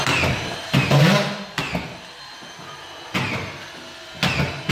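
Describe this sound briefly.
Cordless drywall screw gun driving screws through a plasterboard ceiling sheet into the framing. There are about nine short bursts of the motor, each starting suddenly and dying away as it spins down.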